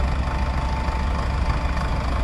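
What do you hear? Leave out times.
Diesel tractor engine running steadily with an even low rumble.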